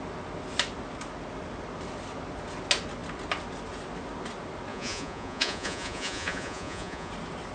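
Steady room hum with a scattering of short, sharp clicks and small taps, about eight in all, the loudest about three seconds in.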